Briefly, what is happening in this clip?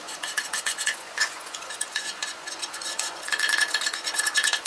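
Plastic spreader scraping paste grain filler made from joint filling compound across the bare wood of a guitar body, in repeated short strokes with small clicks as the edge catches.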